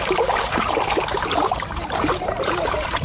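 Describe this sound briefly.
Shallow muddy pond water splashing and trickling in many small, irregular splashes as hands grope inside a bamboo plunge-basket fish trap for the fish caught under it.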